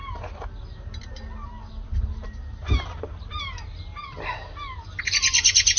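Garden birds chirping and singing, with short falling chirps repeated throughout. A sharp click sounds about three seconds in, and near the end a loud, fast rattle of clicks lasts about a second.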